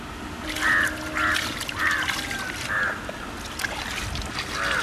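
Birds calling outdoors: a run of short, harsh calls starting about a second in and repeating every half second to a second, over water running and splashing faintly.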